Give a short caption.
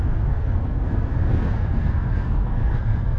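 Steady low rumble of a car being driven slowly: road and engine noise.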